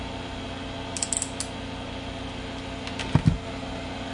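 Steady hum of a bench exhaust fan, with a quick run of four or five small sharp clicks about a second in and a short soft knock a little past three seconds.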